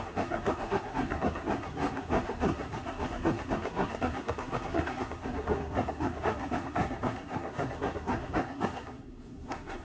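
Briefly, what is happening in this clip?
Fingertips and nails scratching and rustling through long hair in quick, continuous strokes, with two brief pauses.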